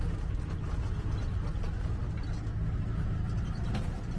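Motorcycle rickshaw (tuk-tuk) running steadily along the road, a loud low engine and road rumble heard from inside its open passenger cab.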